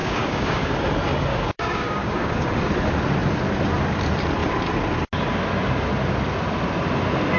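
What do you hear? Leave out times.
Busy road traffic with cars, trucks and motorbikes running, and short vehicle horn toots sounding several times.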